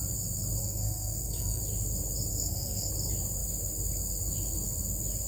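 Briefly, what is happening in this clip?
Steady high drone of crickets and other insects over a constant low rumble.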